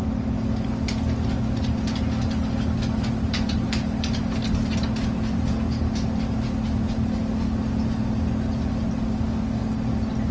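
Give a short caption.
Steady low mechanical hum, like a motor or appliance running.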